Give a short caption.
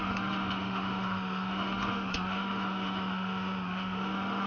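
WISSOTA Pure Stock race car's engine running hard under racing load, heard from inside the cockpit.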